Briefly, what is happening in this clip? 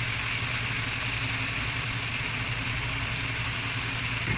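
Onion-and-spice masala sizzling in a frying pan as fried potato and pointed gourd pieces are tipped in, over a steady low hum.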